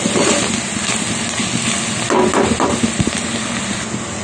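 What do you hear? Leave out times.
Chopped onions and green chillies frying in oil in a pan: a steady sizzling hiss.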